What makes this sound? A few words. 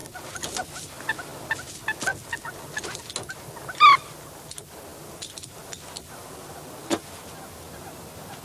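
bird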